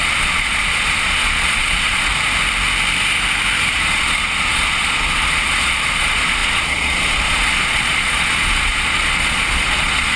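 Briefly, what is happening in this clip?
Briggs & Stratton LO206 single-cylinder four-stroke kart engine running at racing speed, heard onboard with the rush of air as a steady, even, noisy drone.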